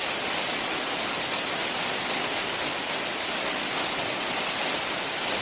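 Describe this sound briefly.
Bärglistüber waterfall plunging into its pool.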